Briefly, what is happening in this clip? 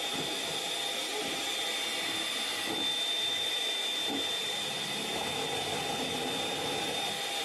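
Corded electric hand mixer running with its beaters in a stainless steel bowl, whipping heavy cream into whipped cream: a steady motor hum with a high whine.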